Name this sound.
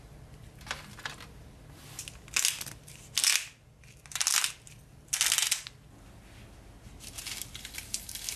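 kitchen faucet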